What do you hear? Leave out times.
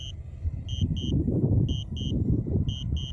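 Drone controller's low-battery warning for a DJI Spark returning home on its own.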